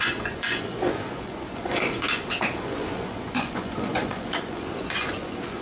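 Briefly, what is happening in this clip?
Irregular small metallic clicks and clinks as a CRT TV's neck board and its sheet-metal shield are worked loose by hand.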